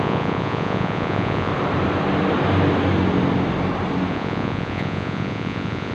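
Suzuki Satria FU 150's single-cylinder engine running steadily, its clutch housing just replaced.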